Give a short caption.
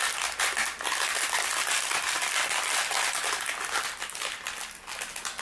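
Plastic snack-cookie wrapper crinkling and crackling as it is handled, a dense run of sharp crackles.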